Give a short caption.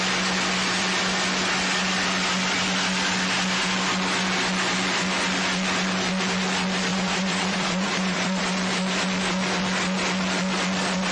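Corn puff snack extruder running: a loud steady machine hum with one strong low tone, over a constant hiss.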